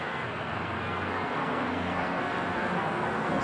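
Steady background noise with a faint low hum and no distinct events.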